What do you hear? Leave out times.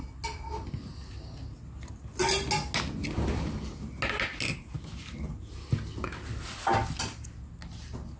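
Irregular sharp clicks, taps and scrapes of a plastic prying pick and the snap-fit plastic NFC cover against a Galaxy A8 smartphone's frame as the cover is pried off.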